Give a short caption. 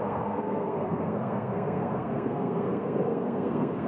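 Saab JAS 39 Gripen fighter's single jet engine running on the runway: a steady, even rush of jet noise.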